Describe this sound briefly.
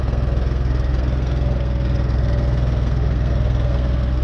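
Tractor engine running at a steady, even speed as the tractor is driven slowly, with a steady whine above the engine note.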